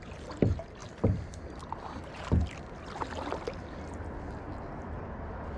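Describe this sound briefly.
A kayak paddle being handled against the plastic kayak.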